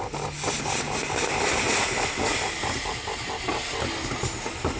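Steam iron hissing as it releases steam onto a jersey seam being pressed; the hiss swells to a peak about two seconds in, then eases off, with a faint low hum in the first second or so.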